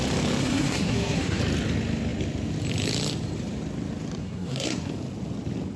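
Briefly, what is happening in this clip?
Several outlaw mini bike engines running and revving, loud throughout and swelling and easing, with several brief sharp cracks on top.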